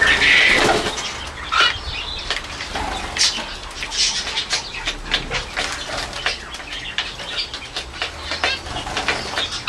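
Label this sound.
zebra finch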